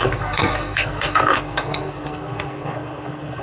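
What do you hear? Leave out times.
Plastic flip-out feet on the underside of a keyboard being snapped open and shut.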